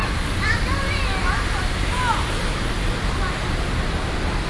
in the Park
Please turn up the volume a little. Binaural recordings, Sony PCM D100+ Soundman OKM II
Zhongzheng District, Taipei City, Taiwan, 1 August 2015